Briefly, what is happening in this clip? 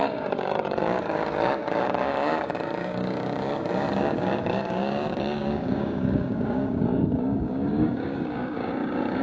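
Engine and propeller of an Extreme Flight Extra radio-controlled aerobatic plane in flight.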